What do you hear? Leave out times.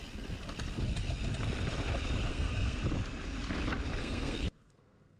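Mountain bike riding down a muddy dirt trail, heard through an action camera: steady wind rumble on the microphone with tyre and bike rattle.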